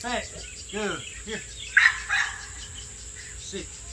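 A dog barking: a quick run of short barks in the first second and a half, then a single sharp, louder noise about two seconds in.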